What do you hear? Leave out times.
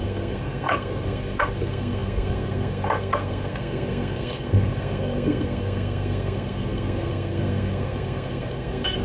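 A metal spoon clinking against a glass bowl a handful of times as food is scooped up, over a steady low hum.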